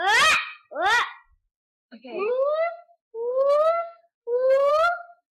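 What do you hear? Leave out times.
A young girl's wordless, loud vocal calls.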